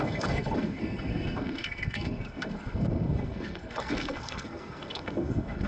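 Wind buffeting the microphone in uneven gusts, with water lapping and a few small clicks and splashes.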